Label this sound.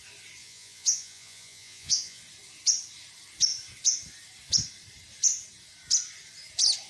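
songbird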